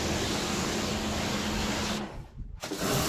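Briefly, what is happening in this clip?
An engine running steadily.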